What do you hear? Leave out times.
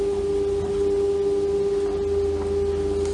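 Built-in thermal printer of a Biocare ECG-300G electrocardiograph running and feeding out a paper strip: its motor gives a steady whining tone that holds unchanged.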